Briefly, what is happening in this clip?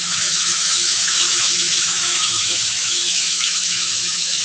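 Turmeric-and-salt-coated fish pieces sizzling in hot mustard oil in a kadhai, deep-frying on a medium flame.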